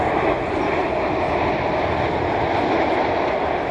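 A steady, loud roar with a faint hum running through it, unchanging throughout.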